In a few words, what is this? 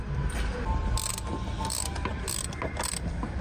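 ratchet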